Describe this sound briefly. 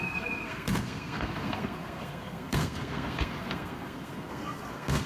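Fireworks display.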